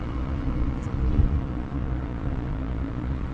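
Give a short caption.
Steady outdoor ambience, mostly a low rumble of road traffic, with a few faint ticks.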